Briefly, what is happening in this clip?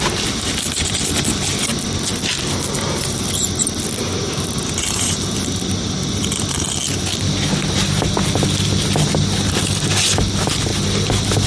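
Fillet knife slicing and scraping through a crappie on a cutting board: faint, scattered scratches and small ticks.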